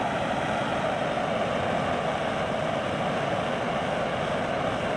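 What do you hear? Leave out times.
Hand-held gas torch burning with a steady hiss, its flame heating a strip of scrap plastic until it goes soft for a weld.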